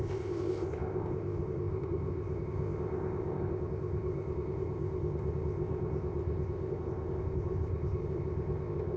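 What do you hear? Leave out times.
A steady mechanical hum, a constant mid-pitched tone over a low rumble, from a motor or engine running.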